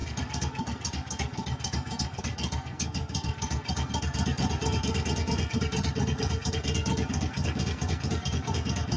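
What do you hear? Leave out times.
Craftsman GT3000 lawn tractor's 23 hp Kohler Command Pro V-twin on a cold start.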